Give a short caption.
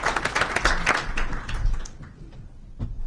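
Audience applauding.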